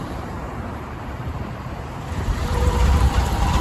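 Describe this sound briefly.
Truck air horns.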